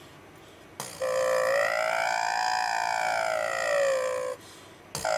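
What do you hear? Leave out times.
A mezzo-soprano's voice doing vocal warm-up exercises.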